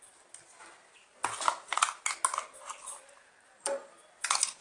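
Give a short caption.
A metal spoon scraping and clinking against a steel bowl while thick spice paste is scooped out onto boiled cauliflower. It comes in four short bunches of clicks and scrapes with quiet gaps between.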